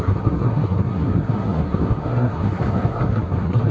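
Motorcycle riding at a steady speed, its engine running under a steady low rumble of wind buffeting the rider's microphone.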